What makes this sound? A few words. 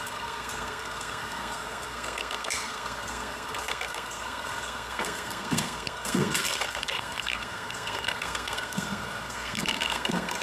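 loom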